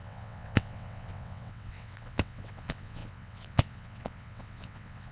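A ball being dribbled by hand on an asphalt court: a string of sharp, irregularly spaced bounces, three of them louder than the rest, over a steady low hum.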